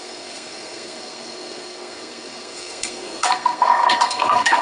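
Wooden chopsticks beating a raw egg in a glass bowl, starting about three and a half seconds in: a rapid run of clinks against the glass, which rings with each strike.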